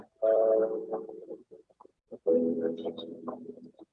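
Two drawn-out 'mmm' hums of approval from people tasting a canned soda, each about a second long, the second lower-pitched, played back through a video call.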